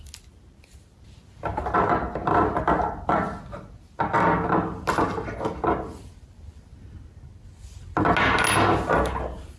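Small RC car parts and tools being handled on a tabletop: three bouts of rattling and clattering as screws, a metal cross wrench and wheels are picked up and set down.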